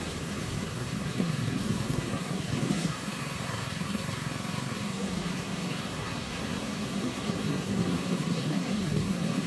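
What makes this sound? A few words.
small engine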